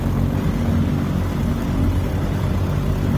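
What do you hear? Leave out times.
Antique outboard motor running steadily at cruising speed, pushing a small aluminum boat along.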